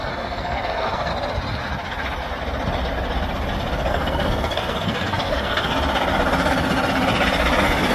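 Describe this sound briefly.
LNER A4 Pacific three-cylinder steam locomotive 60007 Sir Nigel Gresley working hard as it approaches and runs through. It grows steadily louder.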